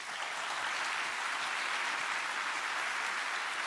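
Large audience applauding: dense clapping that builds within the first half second and then holds steady.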